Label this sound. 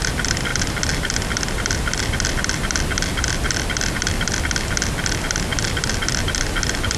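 ticking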